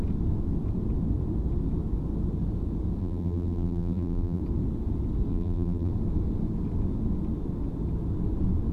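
Steady low rumble of a 2019 Mercedes-AMG C43's twin-turbo V6 and road noise, heard from inside the cabin while cruising at an even pace.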